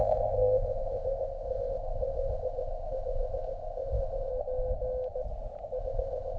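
Morse code (CW) from the LNR Precision LD-11 transceiver: a steady tone of about 500 Hz keyed in dots and dashes over band hiss, a station sending a signal report of RST 559.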